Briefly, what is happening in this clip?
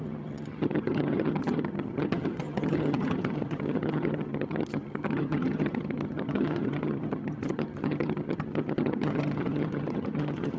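Fireworks display: many aerial shells bursting in quick succession. Overlapping bangs blend into a steady low rumble, with many sharp cracks and pops throughout.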